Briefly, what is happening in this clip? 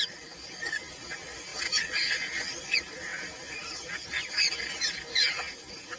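Tropical forest ambience: many short, high chirping calls and quick trills from wild animals over a low steady hiss.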